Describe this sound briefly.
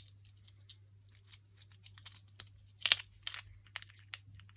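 Small clicks, taps and scrapes of a screwdriver and fingers handling a plastic mains plug while its wires are fastened to the terminals.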